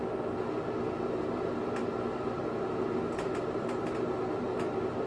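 Steady rushing noise of a lampworking bench torch burning while hot glass is turned in its flame, with scattered sharp ticks from about two seconds in.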